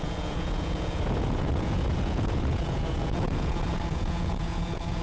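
Cheerson CX-20 quadcopter's brushless motors and propellers whirring loudly in flight, heard close up from its onboard camera with a heavy rumble of prop wash on the microphone. The motor tones shift in pitch about half a second in.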